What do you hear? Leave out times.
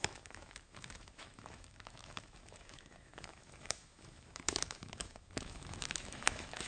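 Rustling and crinkling of a large bouquet of red roses and palm fronds being handled and moved about, with irregular sharp crackles.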